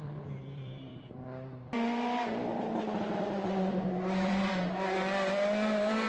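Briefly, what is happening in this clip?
Rally cars in a hill-climb race, running at high revs one after another in three passes. Each engine note climbs steadily.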